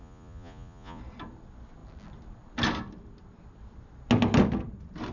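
Long-handled loppers cutting through the copper tubing of an air-conditioner condenser coil. There is a sharp snap about two and a half seconds in, then a quick run of snaps and metal clanks near the end.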